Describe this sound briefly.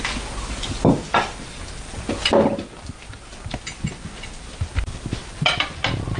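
Dishes and cutlery clinking and knocking in a few separate sharp strikes.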